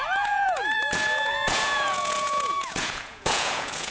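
Consumer aerial fireworks going off: sharp bangs about one and a half and three and a half seconds in, each followed by crackling. Over them, several people let out long, rising-and-falling "ooh" sounds.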